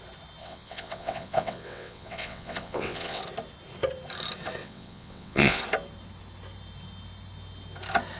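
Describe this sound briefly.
Scattered metallic clicks and clinks of a wrench working on metal.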